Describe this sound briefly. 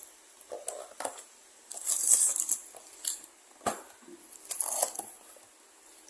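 Paper burger wrapper and cardboard takeout box rustling and crinkling as they are handled, in several short bursts with a few sharp clicks.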